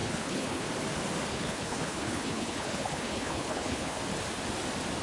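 Steady rush of churning white water on a canoe slalom course.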